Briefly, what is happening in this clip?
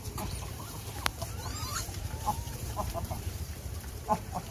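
Scattered short chirping animal calls, many of them brief rising-and-falling chirps, over a steady low rumble.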